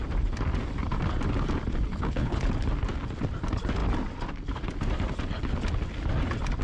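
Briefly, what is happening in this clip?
Mountain bike riding over a rough dirt trail: wind buffeting the microphone over tyre noise, with frequent knocks and rattles from the bike over the ground.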